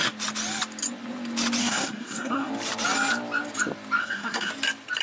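Handling noise from an opened power inverter: knocks, clicks and scrapes of its metal case and aluminium heatsinks being moved, with a few short squeaks.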